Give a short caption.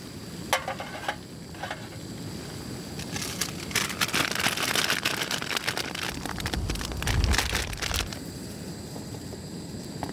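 Small camp stove burning with a steady hiss under a pot of water, with scattered clinks of metal cookware, lid and chopsticks.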